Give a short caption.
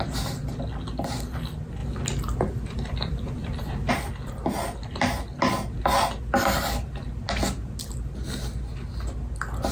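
Close-up chewing with crunches, mixed with wooden spoon and fork scraping and tapping crumbs across a wooden cutting board; irregular short clicks and scrapes throughout.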